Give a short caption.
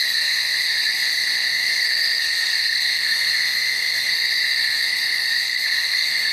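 Steady night-time chorus of calling animals, a continuous shrill trilling in two high pitches that never lets up.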